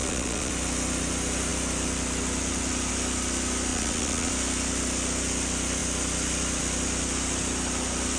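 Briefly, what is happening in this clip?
Gas pressure washer running steadily, its small engine under the hiss of a turbo-tip spray blasting dirt and paint off a concrete foundation.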